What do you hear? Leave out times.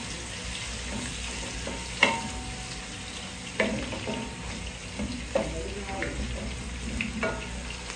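Onions frying in hot coconut oil in a pot, sizzling steadily while being stirred, the spoon scraping and knocking against the pot now and then.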